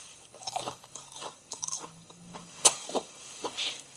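Crunching and chewing of a crispy fried McDonald's Chicken McNugget, heard close up as irregular crisp crackles.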